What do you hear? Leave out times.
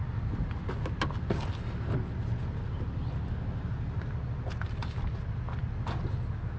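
Metal chain and tow hooks clinking and knocking in sharp, irregular clanks as they are fitted to a truck's front tow hooks, over the steady low hum of an idling truck engine.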